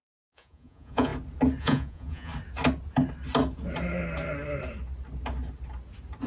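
Small sharp clicks and taps from small metal hardware handled against the rim of a wooden chest, about seven in two seconds. They are followed about four seconds in by a wavering, bleat-like cry lasting about a second, and a steady low hum runs underneath.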